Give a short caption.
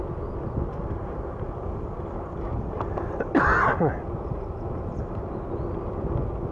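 Wind buffeting the microphone over the steady rumble of Raleigh Redux bicycle tyres rolling on a paved path, with a few light ticks.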